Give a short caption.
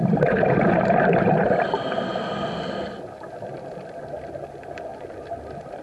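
Scuba diver breathing through a regulator, heard underwater.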